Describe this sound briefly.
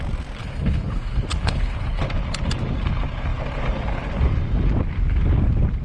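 Mountain bike ridden over rough trail, wind buffeting the microphone in a gusty low rumble.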